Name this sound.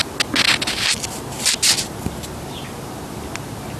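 bird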